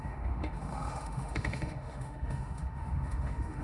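Rattling and a steady low rumble of a ride in a moving vehicle on a rough road, with a few sharp clicks.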